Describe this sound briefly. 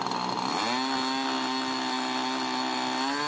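Model airplane engine running at full volume on the ground.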